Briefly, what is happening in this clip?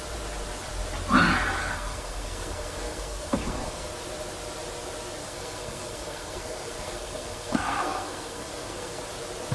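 Handling sounds of a model bridge being picked up and set in place on a model railway layout.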